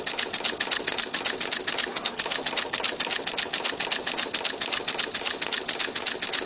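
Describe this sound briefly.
Universal Instruments 6241B axial sequencer-inserter running, a fast steady rhythm of mechanical clacks as it inserts axial-lead components into a circuit board.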